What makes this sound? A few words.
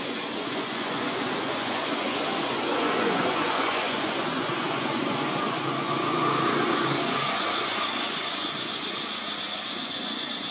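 vehicle engine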